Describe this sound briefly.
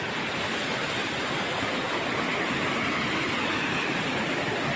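Waterfall pouring onto rocks close to the microphone: a loud, steady rush of falling water.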